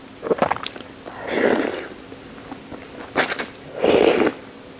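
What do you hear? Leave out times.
Close-miked sounds of a person eating ramen noodles in broth: repeated slurps and chewing in several separate bouts, with small clicks between them, over a faint steady hum.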